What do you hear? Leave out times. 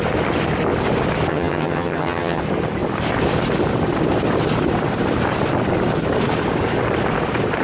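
An 18 ft boat's 130 hp motor running at a steady cruising speed, with water rushing along the hull.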